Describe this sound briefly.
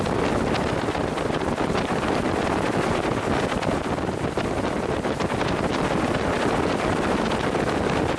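Steady wind rush over the microphone of a tritoon boat running at speed, with the boat's motor and water noise blended in beneath it.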